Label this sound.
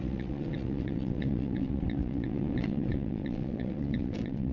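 car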